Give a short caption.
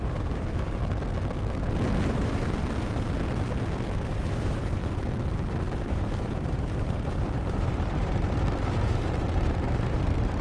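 Falcon 9 rocket's nine first-stage engines running during ascent: a steady, low-heavy roar of exhaust noise that does not let up.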